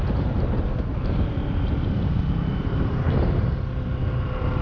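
Motorcycle riding along the road: engine running under a loud, steady rush of wind on the microphone.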